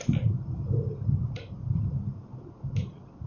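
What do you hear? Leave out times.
Handling noise from a wired earphone's cable being untangled and its earbuds set down on a wooden table.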